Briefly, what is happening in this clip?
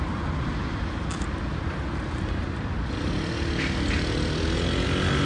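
A motor vehicle engine running in the background.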